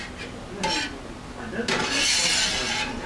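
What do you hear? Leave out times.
Metal spatula scraping and knocking on a flat-top griddle while spreading oil over it: a few sharp taps.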